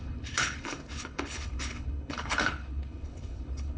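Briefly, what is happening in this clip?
Salt being shaken from a jar onto raw chicken pieces: a few short scattered rattles.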